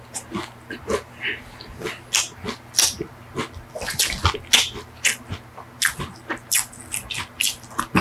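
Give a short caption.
Close-miked crunching and chewing of a crisp waffle ice cream cone and chocolate-coated ice cream.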